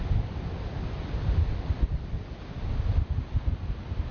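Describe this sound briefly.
Rough surf breaking under a pier, with strong wind buffeting the microphone in low rumbling gusts.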